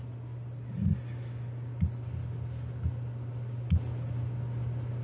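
Four soft taps of a stylus on a tablet while handwriting, about a second apart, over a steady low hum.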